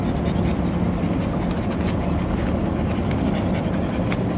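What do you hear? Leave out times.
Steady low rumble of a docking cargo ship's engine, with faint scattered ticks.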